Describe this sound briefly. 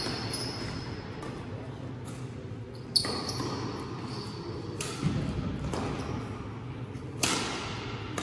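Badminton rackets striking a shuttlecock back and forth in a doubles rally: a dozen or so sharp hits at irregular intervals, some with a short high ring, echoing in a large hall.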